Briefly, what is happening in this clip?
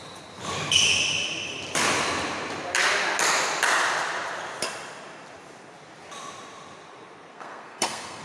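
Badminton rally in a large echoing hall: sharp racket-on-shuttlecock hits and short squeaks of shoes on the wooden court floor.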